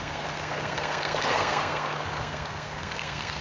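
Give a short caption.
Outdoor ambience.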